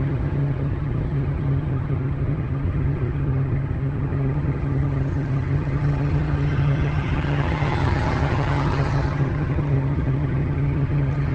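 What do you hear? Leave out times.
Car driving along a city street: a steady low road and engine rumble, with swells of noise from traffic passing several times.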